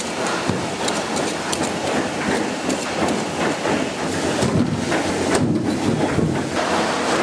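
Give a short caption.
Steady clattering din of a vegetable-processing line, with many sharp knocks and scrapes of knives on a cutting table as Korean radishes are peeled by hand.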